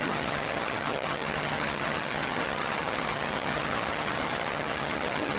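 Steady rush of flowing water in a hot-spring pool.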